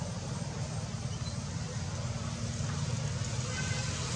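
Steady low engine hum with no clear rises or falls.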